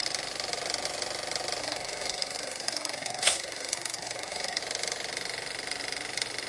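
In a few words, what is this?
drone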